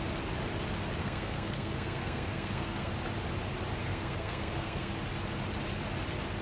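Steady rain falling, an even hiss with scattered small drop ticks and a faint low hum underneath.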